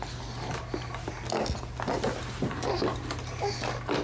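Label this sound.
plastic toy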